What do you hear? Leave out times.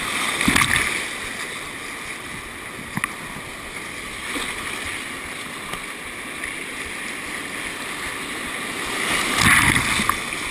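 Whitewater rushing around a kayak running a creek rapid, with a steady roar of water broken by several loud, sudden splashes and paddle strokes.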